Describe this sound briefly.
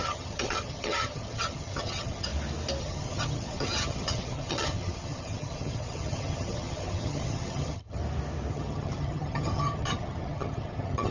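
Diced potato frying in hot oil in a pan, sizzling steadily, over a low steady hum.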